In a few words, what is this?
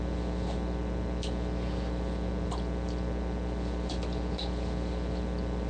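mains hum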